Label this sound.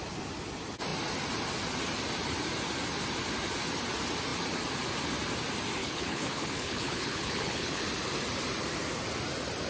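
rushing water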